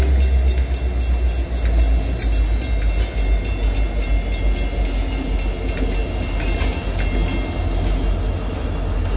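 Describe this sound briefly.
Freight train of grain hopper cars rolling past at low speed: a steady low rumble with many faint wheel clicks and thin, slowly gliding squeals.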